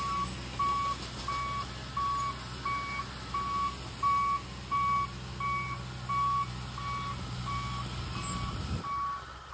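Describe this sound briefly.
Heavy vehicle's back-up alarm beeping steadily at one pitch while a diesel engine runs underneath.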